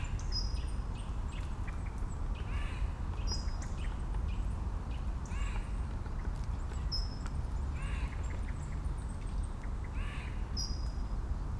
Soundscapes > Other
A morning recording from Hopwas Woods, Staffordshire. Zoom F3. Stereo. EM272Z1 Mics.